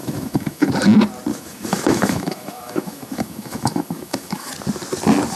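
A tight-fitting lid of a cardboard coffin-shaped box being worked at by hand, with irregular taps, knocks and scrapes of the cardboard as it refuses to open.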